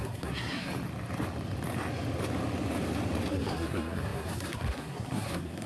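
Low rumble of wind and handling noise on a phone microphone held close, with a sharp thump about four and a half seconds in.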